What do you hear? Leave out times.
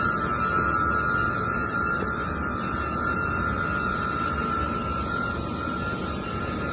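DJI Neo mini drone hovering close by.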